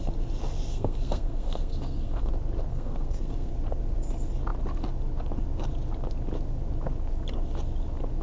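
A man chewing a mouthful of burger close to the microphone: irregular wet mouth clicks and smacks, over a steady low hum.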